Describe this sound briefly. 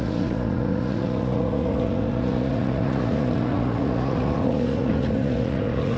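Small outboard motor pushing a skiff along at trolling speed, running steadily, with water splashing off the hull.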